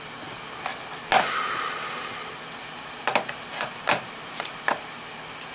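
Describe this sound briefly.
Computer keyboard and mouse clicking.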